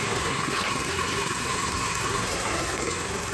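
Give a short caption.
Predator 212 single-cylinder four-stroke engine running steadily at an even speed.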